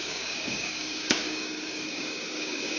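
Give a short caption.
iHome AutoVac Nova robot vacuum running, a steady whir with a thin high whine.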